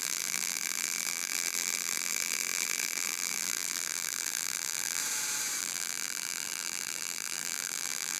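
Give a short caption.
Sewing machine motor driving a Taig mini lathe's spindle through a toothed belt, running with a whine and hiss.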